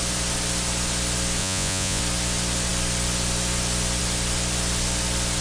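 Steady hiss with a low electrical hum under it: a recording's noise floor, with no other sound above it.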